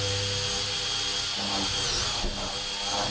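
Cordless drill running at full speed, boring into the edge of a door for a latch: a steady high whine that dips briefly about two seconds in and stops suddenly at the end.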